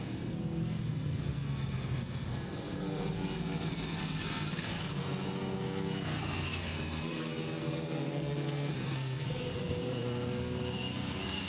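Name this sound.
motorcycle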